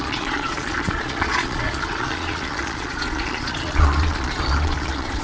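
Cucumber and prawn curry simmering in its pot, small bubbles and pops crackling over a steady hiss. A couple of brief low thuds come about four seconds in.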